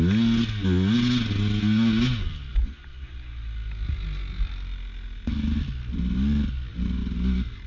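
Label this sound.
motorcycle engine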